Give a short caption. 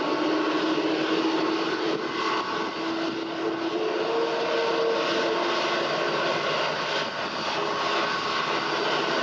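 Jet airliner engine noise from a Boeing 737-700's CFM56-7B turbofans as it taxis onto the runway and starts its takeoff roll.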